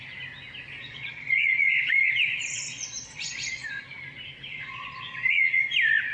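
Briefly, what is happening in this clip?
Recorded birdsong.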